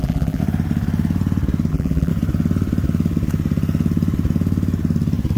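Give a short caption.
A small engine or motor running steadily at a constant speed, with a low, throbbing hum.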